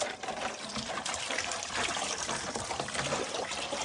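Water splashing and trickling in a metal basin as a six-banded armadillo is scrubbed by hand and lifted out, water dribbling off its shell.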